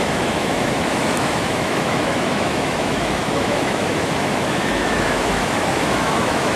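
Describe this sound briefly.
Whitewater river rapids rushing: a loud, steady wash of churning water with no letup.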